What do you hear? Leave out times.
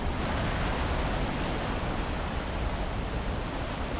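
Steady rush of Niagara Falls' falling water, with wind buffeting the microphone.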